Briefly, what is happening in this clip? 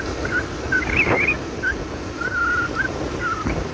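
Yamaha AG125's two-stroke single-cylinder engine running steadily while riding along a gravel lane.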